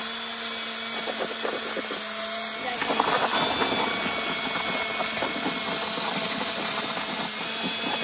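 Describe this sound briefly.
Cordless 18 V drill with a paddle mixer churning thick plaster in a plastic bucket.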